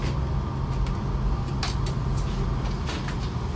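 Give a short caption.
Steady low hum of an aircraft cabin, with a few scattered clicks and knocks as medical equipment on the stretcher units is handled.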